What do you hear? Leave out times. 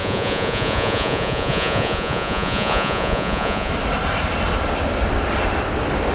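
Four jet engines of a Boeing 747 VC-25A on landing approach.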